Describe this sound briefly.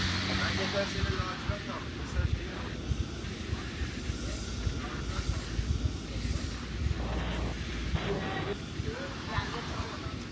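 Busy city street ambience.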